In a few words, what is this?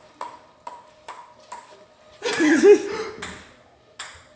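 ping-pong ball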